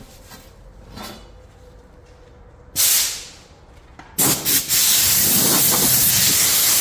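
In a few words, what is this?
hiss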